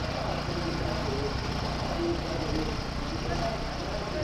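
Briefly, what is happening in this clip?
A small engine running steadily at a low hum, with the talk of a walking crowd over it.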